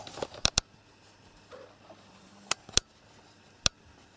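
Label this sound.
clicks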